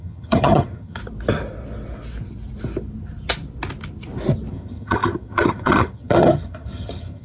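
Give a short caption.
Hard plastic parts of a Clarisonic facial cleansing brush being handled and fitted together: scattered sharp clicks and knocks.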